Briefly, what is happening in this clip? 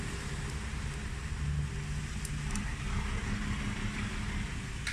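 Light metal clicks and scraping from a disassembled car alternator's part being scraped clean by hand.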